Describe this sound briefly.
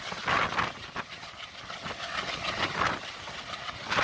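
Indian Railways passenger coach running at speed, heard from its open doorway: a continuous rush of wheel and track noise that keeps swelling and fading in loudness.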